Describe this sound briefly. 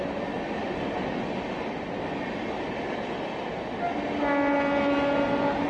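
Indian Railways LHB passenger coaches rushing past at high speed, wheels clattering over rail joints in a steady rumbling rush.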